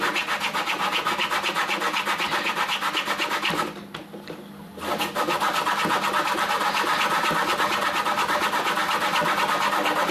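A metal coin rubbed quickly back and forth on a leather strop charged with GOI polishing paste: a steady run of short, even rubbing strokes that stops for about a second about three and a half seconds in, then starts again.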